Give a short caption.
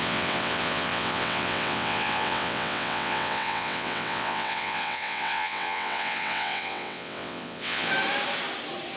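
Steam locomotive 01 1075, a German class 01.10 express engine, moving through the station.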